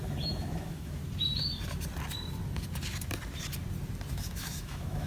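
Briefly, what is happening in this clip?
Pet canaries chirping faintly in short calls, a few times, with the soft sliding and tapping of cards being handled.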